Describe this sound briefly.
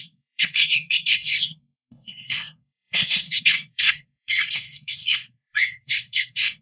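Rodents squeaking.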